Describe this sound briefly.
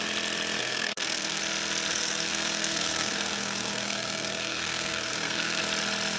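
Mamod Minor 2 toy steam engine's single cylinder running steadily at full speed, with steam hissing from the exhaust. The sound changes level abruptly a few times.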